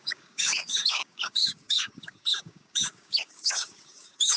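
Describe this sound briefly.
White stork chicks begging for food.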